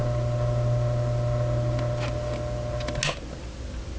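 Electric rotating display turntable's motor running with a very low, quiet, steady hum. There is one sharp click about three seconds in.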